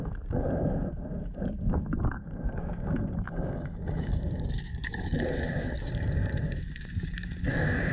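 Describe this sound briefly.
Muffled underwater sound from a camera held in the sea: a dense low rumble of moving water, dotted with many small clicks and knocks.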